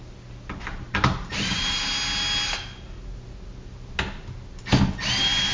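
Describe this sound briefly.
Cordless drill-driver backing screws out of the sheet-metal case of a TIG welder's water cooler.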